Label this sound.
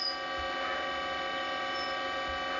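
CNC lathe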